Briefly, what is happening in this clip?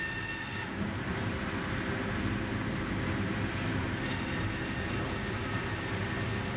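Sawmill log carriage running along its track past the saw, a steady, loud rolling and machinery rumble.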